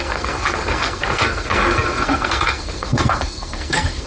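Small metal clicks and clinks as the cutting disc and its clamping flange are handled and taken off a small angle grinder, with two louder knocks about three and four seconds in.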